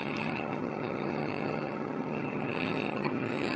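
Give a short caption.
A person quietly chewing a mouthful of lamb-and-rice stuffed vine leaf (dolma), over a low steady room hum.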